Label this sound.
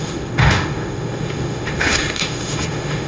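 paint bottle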